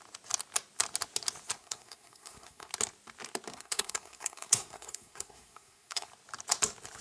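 Plastic pieces of a QJ 4x4 Rubik's cube being pushed and snapped back into the cube by hand during reassembly: a run of small, irregular clicks and clacks, with a short lull about two-thirds of the way through.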